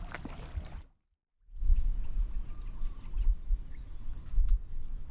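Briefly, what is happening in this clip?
Wind buffeting the microphone with a loud, uneven low rumble, while a bird gives two pairs of short, very high chirps.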